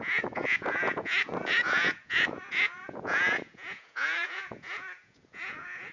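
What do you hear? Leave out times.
Loud, close mallard-type duck quacking: rapid series of quacks repeating in bursts with short pauses between them.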